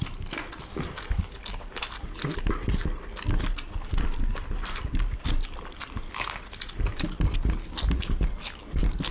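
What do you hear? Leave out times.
Two people chewing and biting mouthfuls of fried rice, chowmein and chicken Manchurian, eaten by hand and picked up close by a table microphone: a continuous run of irregular mouth clicks and chewing noises.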